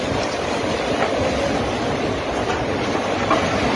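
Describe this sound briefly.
Strong storm wind blowing hard, with wind rumbling on the phone's microphone. A few faint knocks of things moved by the wind.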